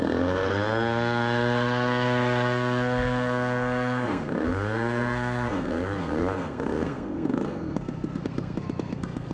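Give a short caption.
Radio-controlled model warbird's engine running on the ground.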